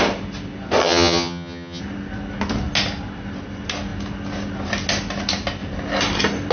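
Equipment being handled on a concrete floor: two short scrapes near the start, then a few light clicks and knocks as a plastic toolbox is shifted and a bicycle repair stand is set under the bike.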